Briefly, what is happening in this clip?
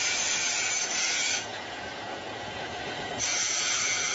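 Metal lathe working a coarse thread on a spinning steel shaft: a loud, steady scraping grind of metal on metal with high whining tones.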